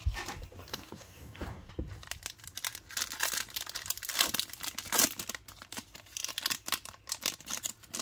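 Wrapper of a 2022 Donruss baseball card pack crinkling and being torn open by hand, with the loudest crackling rips about two and a half to four and a half seconds in.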